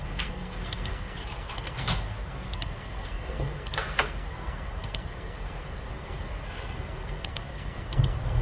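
Typing on a computer keyboard: irregular keystroke clicks in short clusters, over a steady low background hum.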